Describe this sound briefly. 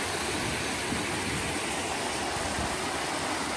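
Shallow river water rushing over a low weir and around concrete stepping stones: a steady rushing noise.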